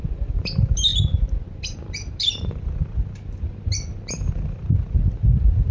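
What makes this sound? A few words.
cat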